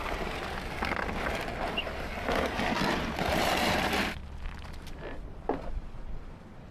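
Metal tray holding a foil-wrapped whole roast lamb dragged out of a wood-fired brick oven: scraping and foil crinkling for about four and a half seconds, then a few light knocks.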